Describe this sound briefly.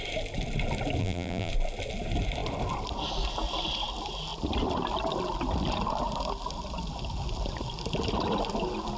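Muffled underwater water noise picked up by a camera submerged on a reef, full of irregular crackles and soft knocks.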